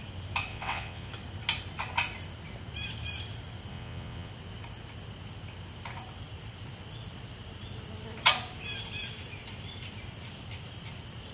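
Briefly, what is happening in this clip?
Steady high-pitched chorus of crickets and other insects, with a handful of sharp knocks from the metal ladder stand being handled.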